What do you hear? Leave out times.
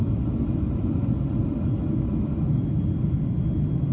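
Steady cabin noise of a Boeing 777-300 in flight, heard from a window seat over the wing: a deep, even rumble of the turbofan engines and airflow, with a few faint steady whine tones above it.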